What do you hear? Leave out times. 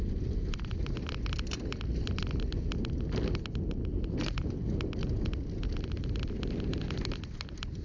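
A downhill mountain bike running fast over a dry dirt trail. A steady loud rumble of knobby tyres and wind buffeting the microphone runs under rapid, irregular clicks and rattles from the chain and frame over the bumps.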